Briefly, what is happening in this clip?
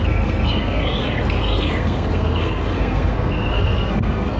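Songbirds chirping, many short repeated calls, over a steady low background rumble.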